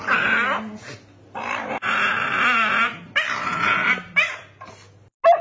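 Shiba Inus play-fighting, giving rough growls and yips in four or five bursts of about a second each. Near the end a short, higher whine starts.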